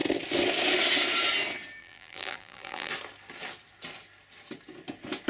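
Gravel poured in a loud rattling rush onto a plastic-covered seat as a weight for about a second and a half, followed by scattered clicks and knocks of stones settling and dropping onto the concrete floor.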